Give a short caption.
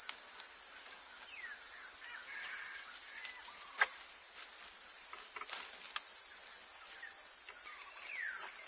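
A steady, high-pitched drone of insects calling, with short bird chirps scattered through it.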